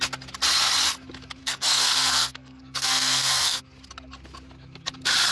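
Milwaukee M12 cordless power tool run in four short bursts, spinning out E14 E-Torx bolts. The last burst is the shortest.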